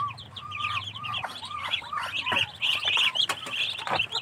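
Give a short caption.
Ducklings peeping rapidly and continuously, the chorus growing louder.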